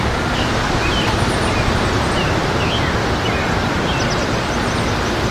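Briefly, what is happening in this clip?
Outdoor ambience: small birds chirping now and then over a steady background rush.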